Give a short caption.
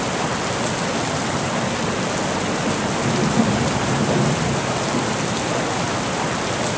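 Steady, even rain hiss.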